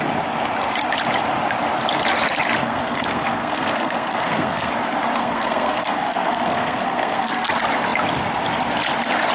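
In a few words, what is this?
water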